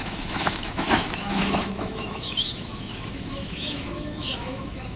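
Crinkly rustling of woven plastic cement sacks and their frayed strands being disturbed, loudest in the first two seconds. After that come a few faint, short high chirps.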